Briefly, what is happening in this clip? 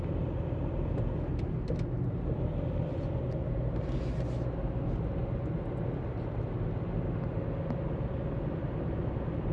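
Steady road and engine noise inside a vehicle cruising on a highway, a low rumble with a steady whine running over it.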